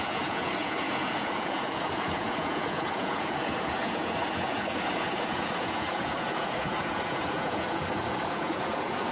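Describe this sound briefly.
Shallow mountain stream running over rocks and small cascades: a steady wash of water noise.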